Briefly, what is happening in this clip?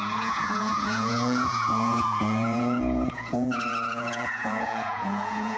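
1985 Mazda RX-7's 12A two-rotor rotary engine revving hard, its pitch climbing and falling again and again, while the tyres squeal through long slides in a burnout-style skid.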